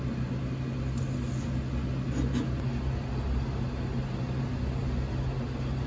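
Steady low machine hum of a kitchen, with a few faint clicks as a long sashimi knife slices fish on a cutting board.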